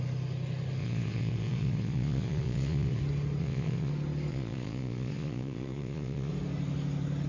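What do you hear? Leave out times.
Heavy tracked armoured vehicle's engine running under load as the tank drives off, a deep steady drone.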